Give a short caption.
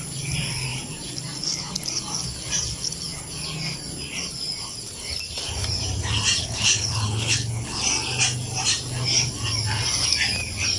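Outdoor garden ambience: birds chirping.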